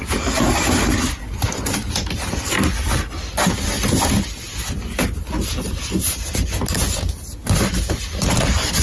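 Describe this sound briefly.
Paper record sleeves and a cardboard album jacket rustling, crinkling and scraping as a vinyl LP and its insert are handled and slid back into their sleeves, with irregular small taps throughout.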